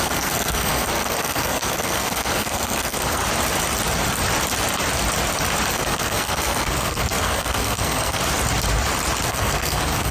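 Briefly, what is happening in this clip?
Steady rain falling on leafy foliage, a continuous hiss with scattered drip ticks.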